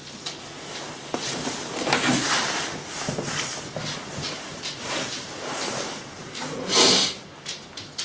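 A search dog's claws clicking and pattering on a wooden floor, with short bursts of sniffing as it works the room for scent, and one louder sniff about seven seconds in.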